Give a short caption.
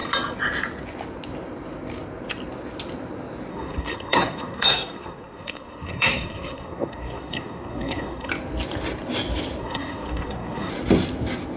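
Metal spoon clinking and scraping against a ceramic plate: a dozen or so sharp, irregular clinks, some ringing briefly.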